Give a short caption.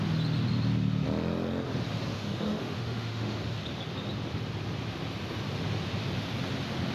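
Steady rain on a wet street, with cars and motorbikes passing and their tyres hissing through the water on the road.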